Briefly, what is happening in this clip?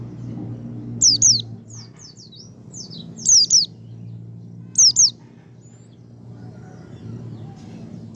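A caged white-eye (pleci) calling in its ngecal style.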